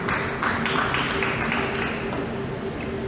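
Scattered clapping from a few spectators after a point, a quick patter of claps that fades out about halfway through.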